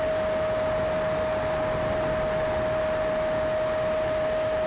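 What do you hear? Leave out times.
Electric ducted fan of a Freewing F-35 RC jet, recorded from onboard, running at steady power in flight: one unbroken, even whine over a rush of air noise.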